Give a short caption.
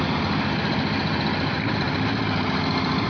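Diesel engine of a heavy-haul truck running steadily at low revs while it crawls along, pulling a multi-axle trailer loaded with a 700-tonne pressure vessel. It grows slightly louder and softer a few times.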